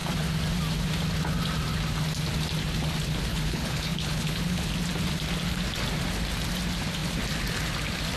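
Freezing rain falling steadily, with many scattered small ticks and crackles of ice, over a faint steady low hum.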